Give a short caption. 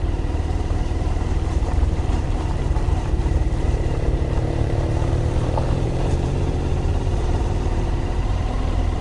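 Honda motorcycle engine running while riding along.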